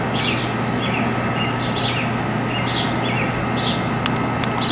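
Short, high bird chirps repeating about twice a second over a steady low hum, with two sharp clicks close together near the end.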